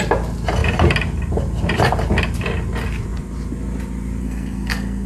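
Old hand-cranked cheese grater being turned by its crank, its gears clicking and rattling irregularly; the clicking dies away a little past halfway.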